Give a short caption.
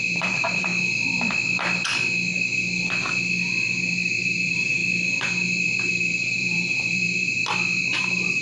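A knife cutting through a baked stuffed bread loaf held with a fork in a metal baking pan.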